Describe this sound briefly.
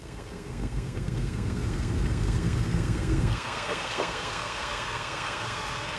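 Electric kettle heating water.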